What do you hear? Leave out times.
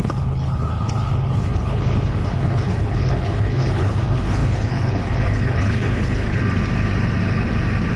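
Deep, steady diesel rumble of a towboat pushing a barge past on the river.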